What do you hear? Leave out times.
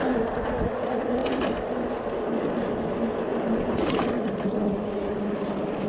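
RadMini electric bike riding.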